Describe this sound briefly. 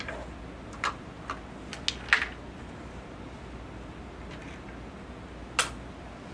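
Wooden crokinole discs flicked across a crokinole board, clacking sharply against other discs and the board.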